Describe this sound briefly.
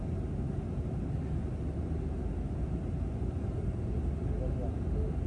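Steady low rumble inside a moving city bus: engine drone and road noise heard from a passenger seat.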